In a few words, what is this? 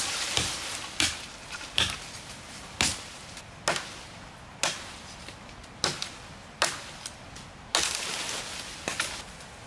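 wood chopping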